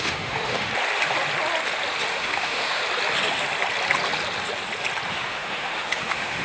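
Water rushing and splashing in shallow lake water, a steady hiss with small scattered splashes.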